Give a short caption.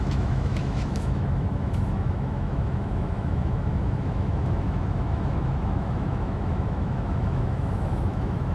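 Steady road and engine noise of a car driving at highway speed, heard from inside the cabin, with a deep rumble underneath.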